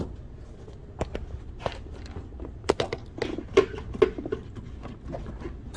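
Scattered clicks, knocks and rustles of a hand handling a corrugated orange high-voltage cable and its plastic fittings, with a few louder clicks about two and a half to three and a half seconds in.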